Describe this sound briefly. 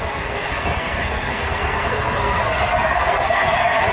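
Long stainless-steel passenger train's carriages rolling past on the rails, a steady rumble of wheels on track that holds at an even level throughout.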